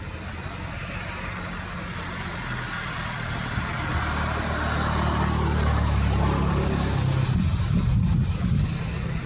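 Jet engines of a Boeing 787-8 Dreamliner running as the airliner taxis: a steady jet hiss over a low rumble that swells to its loudest about five and a half seconds in, with uneven low rumbling near the end.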